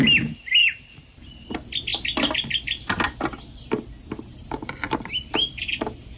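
Small birds chirping and tweeting, with a quick run of repeated chirps about one and a half seconds in and rising whistled calls near the end. Scattered sharp clicks run through it, and a brief low rumble comes at the start.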